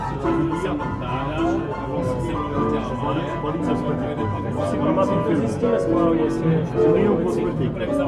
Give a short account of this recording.
Hospada Na Louži, Kájovská 66, 38101 Český Krumlov